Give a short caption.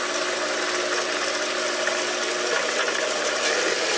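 4x6 horizontal metal-cutting band saw, driven by a treadmill DC motor on a PWM speed controller, running steadily as its blade cuts through a 3/4-inch bar of 1018 steel.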